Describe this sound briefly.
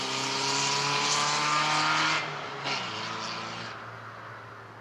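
1997 Ford Ranger's 2.3-litre four-cylinder engine, breathing through 2.25-inch pipe in place of the catalytic converter and the stock muffler, accelerating hard past.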